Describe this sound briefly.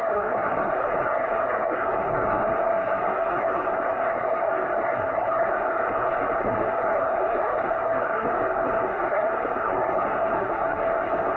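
Steady muffled rushing noise of a camera recording underwater in shallow water, with a faint constant hum and a few soft low knocks.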